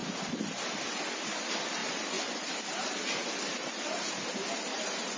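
Rain falling steadily onto a wet paved lane: a dense, even hiss.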